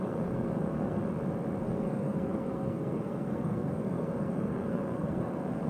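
Fresh Breeze Monster paramotor engine on a Fly-Pod trike running at a steady cruise throttle in flight: a steady drone with a held tone and no change in pitch.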